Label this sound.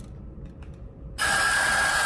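toy motor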